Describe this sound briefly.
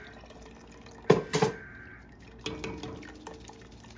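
Water poured from a plastic blender jar through a fine-mesh metal strainer into a pot of chile salsa, splashing and dripping through the mesh.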